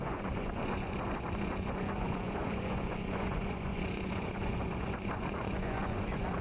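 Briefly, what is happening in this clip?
Motorcycle engine running steadily with a constant hum as the bike is ridden along the road.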